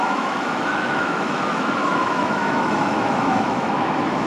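Siren of a 2007 Spartan Gladiator/Smeal fire engine wailing, its pitch rising slowly and falling, over steady engine and road noise.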